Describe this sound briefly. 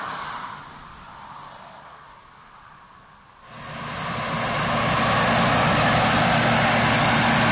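Gleaner combine harvester running at a steady working pitch while cutting wheat: a dense engine-and-machinery drone with a steady low hum.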